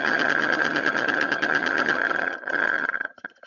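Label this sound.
paintball marker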